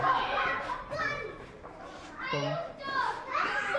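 Children's voices talking and calling in the background, with brief words from an adult man.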